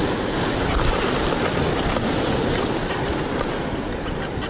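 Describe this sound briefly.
Sea surf breaking and washing over rocks close by, with wind buffeting the microphone.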